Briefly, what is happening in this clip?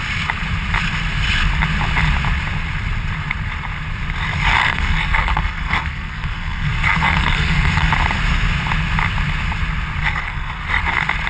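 Airflow rushing over a model glider's onboard camera in flight.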